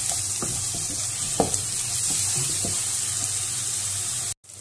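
Chopped onions and tomatoes sizzling in hot oil in a metal pan while a wooden spatula stirs them, with a few knocks and scrapes of the spatula against the pan; the tomatoes are being sautéed until they mash down. The sound cuts out briefly near the end.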